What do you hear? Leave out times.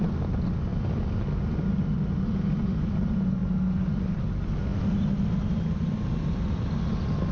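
Yamaha Tracer motorcycle ridden at a steady pace, heard from on board: wind rushing over the microphone with the engine's drone beneath it and a thin whine that wavers slightly in pitch.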